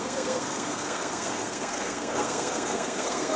street sounds in the afternoon, street vendors with handcarts, wheels made of ball bearings